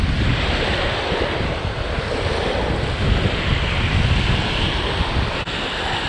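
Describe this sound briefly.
Small waves washing onto a sandy shore, with wind buffeting the microphone.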